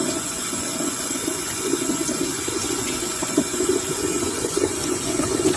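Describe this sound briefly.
Kitchen faucet running a thin stream of water that splashes into a mug in the sink.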